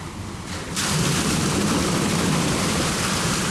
Litvínov, Czech Republic - Kopisty (the outside of the pipes)
Most Basin, North Bohemia
These sounds were recorded in the area of the former village of Kopisty. Kopisty was demolished (in the 70's) to make way for the expanding mines and petrochemical industries. There are many kilometers of pipes in the landscape. There is black liquid tar flowing from these pipes.